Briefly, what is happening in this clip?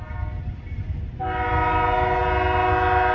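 Three-chime Nathan K3HA air horn on a GE AC44CW diesel locomotive blowing a long blast, a short blast.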